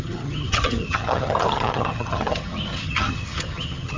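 Short, high calls from a bird or small animal, repeated several times about every half second, mixed with scattered clicks and knocks.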